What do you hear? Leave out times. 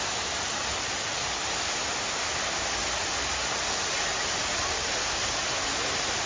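Fountain water splashing into its basin: a steady, even rushing that does not change.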